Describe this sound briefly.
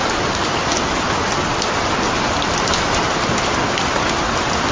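Steady gentle rain: an even hiss with scattered sharp drop ticks.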